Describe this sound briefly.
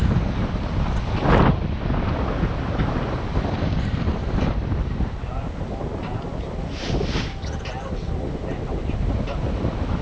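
Steady rush of airflow buffeting the microphone in flight under a paraglider.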